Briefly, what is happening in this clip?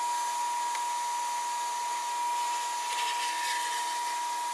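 Wood lathe running with a steady high whine while sandpaper is held to the spinning bowl.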